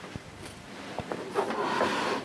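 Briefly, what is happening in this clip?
Hands handling the plastic body of a cylinder vacuum cleaner and its mains lead.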